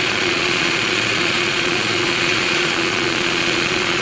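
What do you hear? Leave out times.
Claas Jaguar self-propelled forage harvester running under load while chopping silage corn, with the tractors pulling its silage trailers alongside. It makes a steady machine drone with a held whine and a low, regular pulsing.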